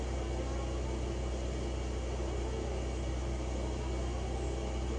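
Steady low hum with an even hiss underneath: room tone, with a machine running steadily in the background.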